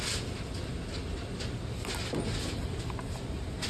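Steady low store background rumble, with a few brief clicks and a plastic crinkle about two seconds in as a plastic snack-slush pouch is handled and set back on a metal shelf.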